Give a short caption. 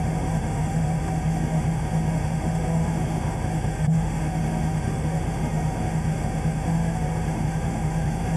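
Volvo semi-truck's diesel engine idling steadily, heard from the chassis behind the cab.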